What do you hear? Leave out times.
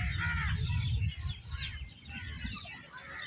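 Many birds calling and chirping together in short repeated calls.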